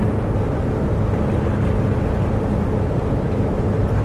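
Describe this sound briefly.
Low, steady engine hum of boats on the river, over a steady background haze of water and wind.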